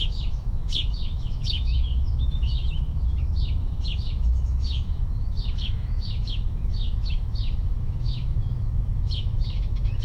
05:00 Berlin, Tempelhofer Feld
Deutschland, 2 June 2020, 05:00